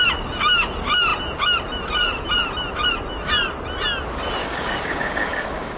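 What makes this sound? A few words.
frog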